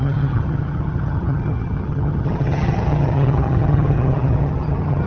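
Motorcycle engine running at low speed while creeping through stop-and-go traffic, among the rumble of other vehicles' engines. A short hiss comes about halfway through.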